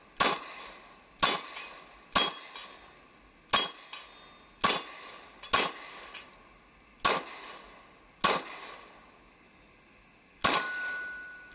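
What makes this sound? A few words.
pistol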